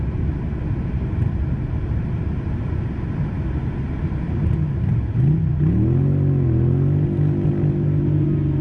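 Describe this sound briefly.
Motorcycle engines at a burnout, heard from inside a vehicle's cab: a low rumble.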